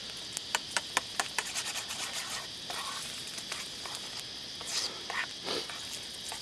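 A utensil clicking and scraping in a small frying pan as eggs and red onion are scrambled over a campfire, the clicks thickest in the first few seconds. A steady high insect chorus runs behind it.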